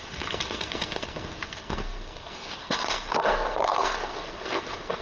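Long-handled garden tool scraping and chopping into sandy soil: a string of strikes and scrapes, the loudest scrapes about three to four seconds in. Faint bird chirps.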